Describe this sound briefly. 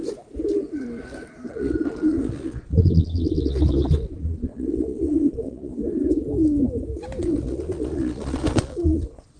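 Several domestic pigeons cooing.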